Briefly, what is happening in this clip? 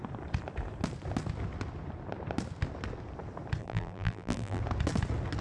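Aerial fireworks display.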